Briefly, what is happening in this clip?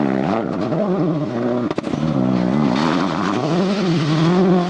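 Rally car engines revving hard at speed, the pitch climbing and dropping repeatedly as the drivers change gear and lift for corners.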